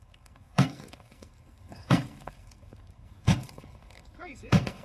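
Sledgehammer blows on an old safe lined with concrete and wood, breaking into it: four heavy strikes about one and a quarter seconds apart, each a sharp crack with a brief rattle of debris.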